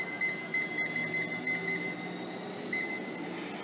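Life Fitness treadmill console beeping in quick succession, one short high beep per press, as the speed button is tapped about ten times to raise the belt speed from 7.4 to 8.2 mph; a couple more beeps come near the end.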